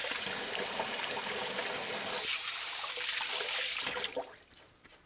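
Kitchen sink faucet running, water splashing over hands being washed under it; the water stops about four seconds in.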